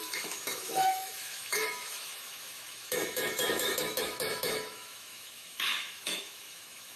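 Metal spoon stirring diced carrots in an aluminium pot, scraping and knocking against the pot's side and bottom. Scattered clicks early on, then a dense stretch of scraping in the middle, and two short scrapes near the end.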